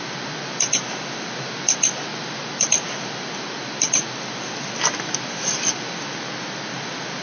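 Computer mouse button clicked four times, about a second apart, each a quick press-and-release double click, followed by a few fainter clicks.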